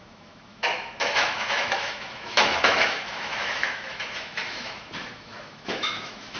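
Tape being handled at a convertible-top bow: a series of irregular rustling and scraping bursts as a strip is pulled from the roll and worked onto the metal frame, with a few short knocks near the end.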